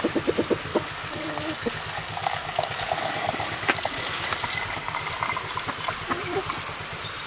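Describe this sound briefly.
Chickens clucking now and then, with scattered light clicks and knocks.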